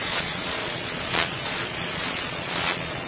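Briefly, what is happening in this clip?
Air spray gun (Iwata Supernova LS400) hissing steadily as it atomises clear coat onto a car panel.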